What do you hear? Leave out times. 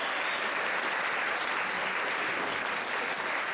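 Theatre audience applauding, with a couple of long, steady whistles.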